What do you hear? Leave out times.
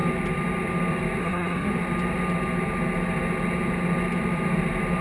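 Case IH tractor's diesel engine running steadily under load while pulling a field cultivator.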